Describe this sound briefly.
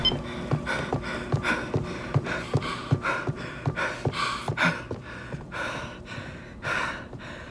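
Quick, even footfalls of someone running on a treadmill belt, with heavy panting.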